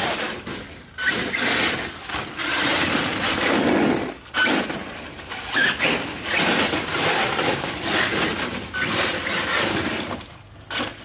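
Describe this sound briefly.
HPI Savage XL Flux electric RC monster truck.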